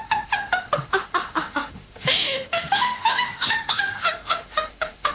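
A woman laughing heartily in a quick, steady run of ha-ha pulses, with a loud gasping breath about two seconds in before the laughter carries on.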